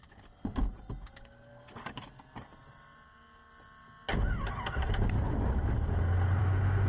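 Cessna 150's four-cylinder Continental O-200 engine starting in the cabin: after a few clicks and knocks of switches and controls, it catches suddenly about halfway through, runs up unevenly for a moment, then settles into a steady idle.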